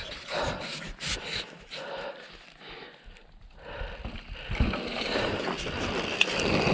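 Mountain bike riding over a dirt trail: tyre noise on loose ground with scattered clicks and rattles from the bike. The sound eases off for a moment in the middle and picks up again about halfway through.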